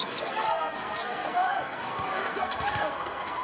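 Sneakers squeaking on a hardwood basketball court in short chirps, with a basketball bouncing now and then, over steady arena background noise.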